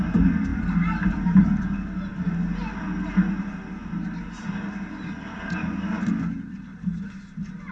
Fluxus bridge, Vilnius, Lithuania, contact
contact microphones on metalic construction of so-called Fluxus Bridge
Vilniaus miesto savivaldybė, Vilniaus apskritis, Lietuva, 18 October 2019